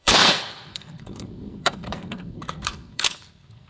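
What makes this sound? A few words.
rifle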